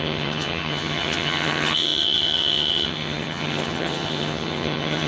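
A vehicle horn sounds once, a steady honk lasting about a second, about two seconds in, over a constant hum of road traffic.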